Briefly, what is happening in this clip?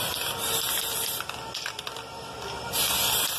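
Aerosol can of metallic copper spray paint hissing in short bursts as it sprays.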